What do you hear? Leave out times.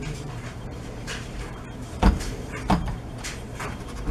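Kittens pawing and jumping at a decoration hanging on a door: scattered light taps and knocks against the door.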